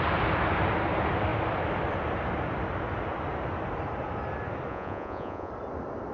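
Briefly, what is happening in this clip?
Jet engines of an S7 Airlines Airbus A320-family airliner on its landing roll-out.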